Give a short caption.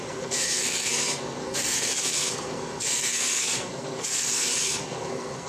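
Flexible sanding pad spinning in a drill press, with a wooden bowl's outside edge pressed against it in a series of sanding passes to bevel the edge.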